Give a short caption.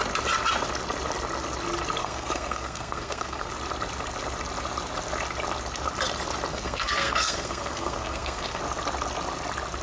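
Tomato-and-pepper fish sauce simmering in an aluminium pot with a steady bubbling hiss, broken by scattered clinks and scrapes of a metal spoon against the pot.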